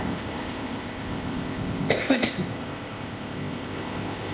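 A person's short cough, two quick bursts about two seconds in, over a steady low hum.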